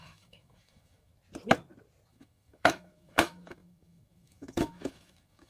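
Four sharp plastic clicks and knocks from an Ambiano stand mixer as its tilt-release button is pressed and the motor head is raised and locks.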